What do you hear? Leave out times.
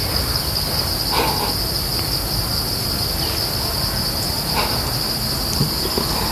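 Steady high-pitched drone of forest insects, with a few faint clicks.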